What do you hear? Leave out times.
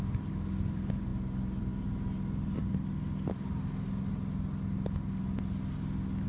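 Boat engine running steadily, a low drone, with a few brief clicks or knocks over it.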